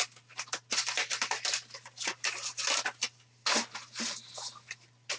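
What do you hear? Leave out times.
Trading card boxes and packs being opened by hand: plastic wrapping crinkles and tears in irregular bursts of crackling. A faint steady low hum runs underneath.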